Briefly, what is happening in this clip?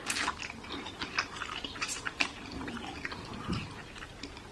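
Spicy instant noodles eaten with chopsticks: a few short slurps and many small wet clicks of chewing.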